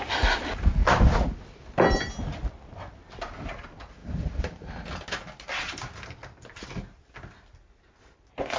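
A few knocks, then one sharp hit with a brief ringing about one and a half seconds in, followed by faint scattered scuffling sounds.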